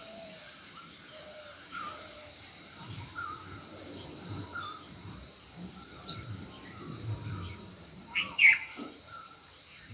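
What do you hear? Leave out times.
Outdoor ambience: small birds chirping over and over.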